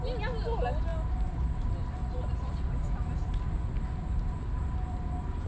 大安森林公園, 大安區, Taiwan - in the Park
in the Park, Traffic Sound